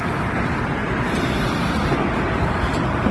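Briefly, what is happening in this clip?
Steady low rush of wind and choppy water around an open boat, with no distinct event.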